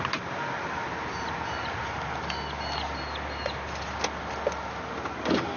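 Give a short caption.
Inside a parked car.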